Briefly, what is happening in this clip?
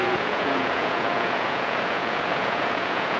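Open-squelch CB radio receiver on channel 28 giving a steady hiss of static and band noise between transmissions.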